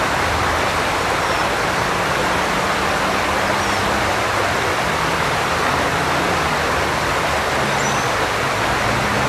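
Small stream's riffle running steadily, an even rushing hiss of flowing water, with a faint low hum beneath.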